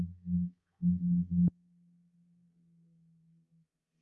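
A low-pitched steady hum, loud and switching on and off in three short bursts, cutting off abruptly under halfway through, then continuing faintly until near the end.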